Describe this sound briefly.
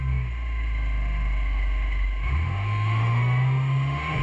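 Small dirt bike engine revving up and holding high revs.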